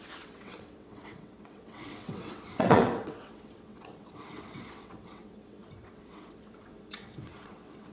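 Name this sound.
cough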